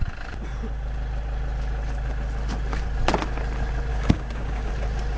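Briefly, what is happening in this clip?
Motorhome engine idling with a steady low hum, with scattered clicks and knocks of the door, step and luggage as people climb aboard.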